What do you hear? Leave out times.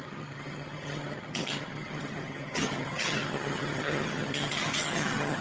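Inside an OTIS machine-room-less traction lift car: a steady low hum.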